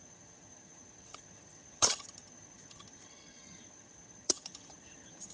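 A few sharp clicks and taps: a small one, then a loud one about two seconds in, and another about four and a half seconds in followed by a few light ticks. A faint steady high whine runs underneath.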